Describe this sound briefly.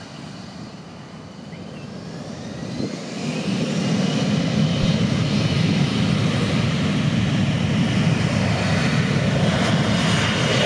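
Embraer E-Jet airliner's turbofan engines running at high power as it rolls past along the runway.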